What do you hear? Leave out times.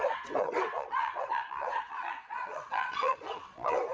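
A pack of shelter dogs barking and yipping.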